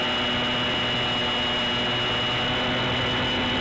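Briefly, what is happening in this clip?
RC plane's motor and propeller running steadily, heard close up from a camera on board, with a high whine over a noisy rush of air.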